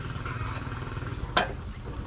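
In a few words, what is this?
motorcycle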